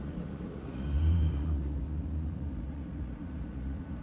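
Steady low outdoor rumble with a faint steady hum, swelling briefly about a second in.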